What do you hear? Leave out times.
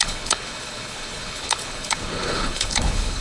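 Computer mouse and keyboard clicks: about a dozen sharp, irregularly spaced clicks over a faint low rumble.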